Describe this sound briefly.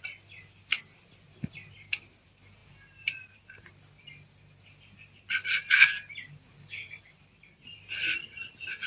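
Small birds chirping and twittering on and off, over sharp, irregular clicks and snaps of vegetables being cut on a floor-standing curved kitchen blade.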